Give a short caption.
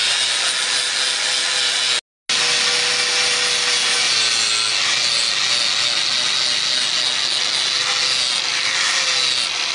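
Electric angle grinder with an abrasive disc grinding a steel knife blade: a steady motor whine under a hissing grind of disc on steel, wavering slightly as the disc is pressed and moved along the blade.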